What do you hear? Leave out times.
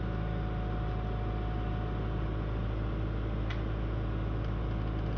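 Diesel engine of a 120-size excavator running steadily at an even speed.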